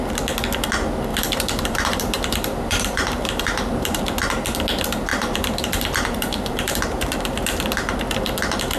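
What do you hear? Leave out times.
Continuous typing on a Keychron Q2, a gasket-mounted aluminium mechanical keyboard fitted with Gateron Yellow Pro linear switches, with no foam added under the board.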